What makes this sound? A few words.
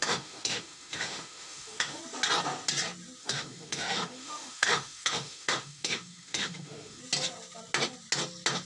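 stir-frying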